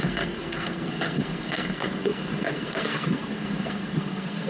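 Scattered light clicks and small water splashes at the side of a bass boat as a hooked smallmouth bass is grabbed by hand and lifted from the water, over a faint steady hum.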